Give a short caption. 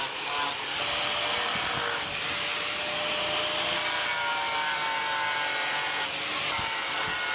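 Angle grinder with a sanding pad sanding a wooden machete handle.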